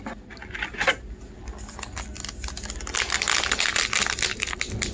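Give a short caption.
A foil trading-card pack being torn open.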